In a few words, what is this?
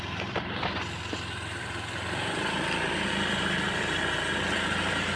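motorcycle engine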